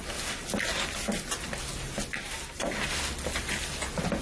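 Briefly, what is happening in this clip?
Hands kneading raw ground beef mixed with egg and breadcrumbs in a plastic bowl: about seven irregular wet squishes and slaps, over a steady low hum.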